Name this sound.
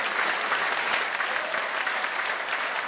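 audience applause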